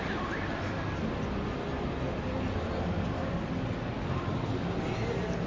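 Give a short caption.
Loud, steady din of a busy subway station, a low rumble mixed with crowd noise.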